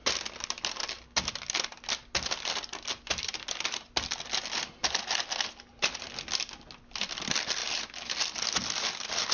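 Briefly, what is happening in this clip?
Paper crinkling and rustling as hands press and smooth it flat and work a glass jar over it on a wooden bench.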